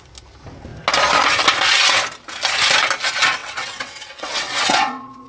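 Lumps of used coke clattering and scraping on a steel fire shovel and into a steam locomotive's firebox in three rattling bursts, as the boiler fire is stoked. Near the end, a single metallic clang rings briefly.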